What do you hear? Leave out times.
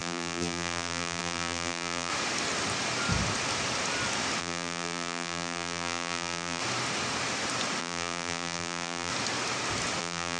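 Heavy rain falling steadily, with water streaming off a roof edge; a few separate drip ticks stand out from the even hiss.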